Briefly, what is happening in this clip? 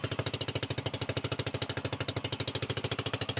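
Small boat engine running steadily with a rapid, even pulse.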